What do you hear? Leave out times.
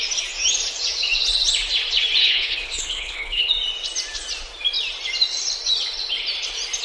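Dense, rapid high-pitched chirping and twittering of songbirds, many short notes overlapping.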